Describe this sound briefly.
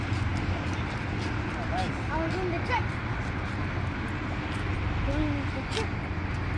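Steady low outdoor rumble with short, scattered snatches of distant, indistinct voices.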